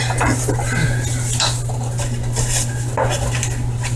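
Kitchen dishes and utensils being handled, with light clinks and knocks and one sharper knock about three seconds in, over a steady low hum.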